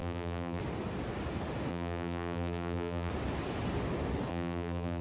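Parvati River in spate: a fast, swollen mountain river rushing over boulders in white-water rapids, a steady, even rush of water.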